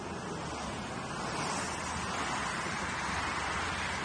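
Road traffic passing on a wet road: a steady hiss of tyres that swells about one and a half seconds in.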